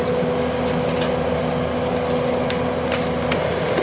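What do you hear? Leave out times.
Compact track loader's engine running steadily with a constant whine while its hydraulic tree shears cut through large willow limbs.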